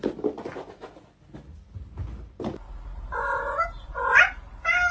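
Domestic cat meowing: three long, drawn-out meows in the second half, the middle one rising in pitch, after a run of light taps and knocks.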